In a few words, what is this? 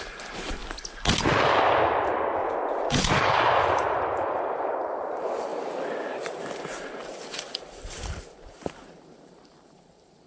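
shotgun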